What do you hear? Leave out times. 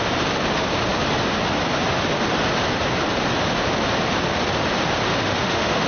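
Flood-swollen creek rushing through white-water rapids: a loud, steady rush of water.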